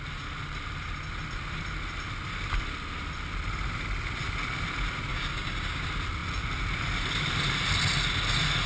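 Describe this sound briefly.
Chopper-style motorcycle cruising at steady speed.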